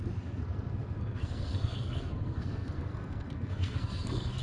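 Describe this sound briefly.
A small fishing boat's motor running steadily at trolling speed.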